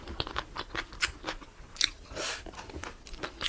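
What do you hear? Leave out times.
Chewing mouthfuls of flying fish roe (tobiko), a dense run of small crunchy pops and clicks as the eggs burst between the teeth.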